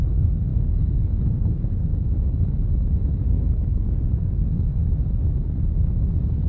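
A loud, steady low rumbling roar with no distinct events in it.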